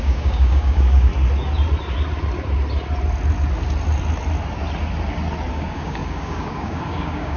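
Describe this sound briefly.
Street traffic.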